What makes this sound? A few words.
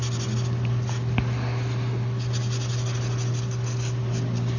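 marker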